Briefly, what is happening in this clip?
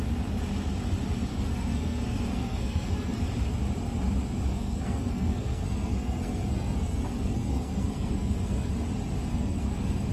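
A steady low rumble with a faint hiss above it, unchanging, with no distinct events.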